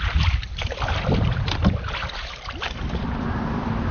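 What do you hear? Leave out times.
Water splashing and lapping at a canoe with wind buffeting the microphone, in short irregular splashes over a low rumble.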